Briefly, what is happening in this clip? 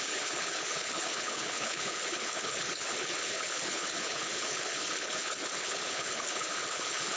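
Stream water rushing over rocks: a loud, steady hiss whose tone shifts abruptly a few times.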